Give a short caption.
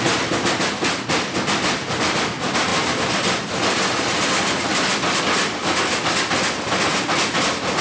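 A group of Perchten ringing large sheet-metal bells hung on chains, shaken together in an unbroken, dense clanging with a rapid clatter of strikes.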